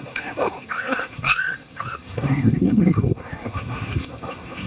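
Rottweiler whining in a string of short, high whines that rise and fall in pitch, two or three a second, with a rough low noise about halfway through.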